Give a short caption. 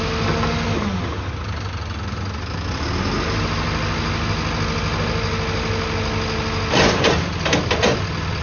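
Caterpillar 446B backhoe loader's diesel engine running, its pitch shifting as the machine is worked.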